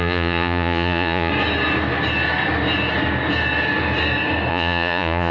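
Loud, steady din of a temple aarti: bells ringing over and over with drumming, echoing through the halls.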